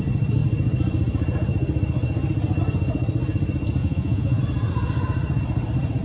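A small engine idling steadily, with a fast, even low pulse, and a steady high-pitched whine above it.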